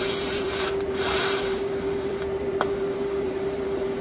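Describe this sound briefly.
TIG arc from an AHP Alpha-TIG 200x welder on steel tubing.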